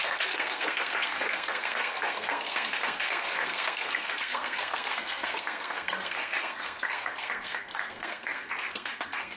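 Small audience applauding, dense hand clapping that thins out and fades near the end.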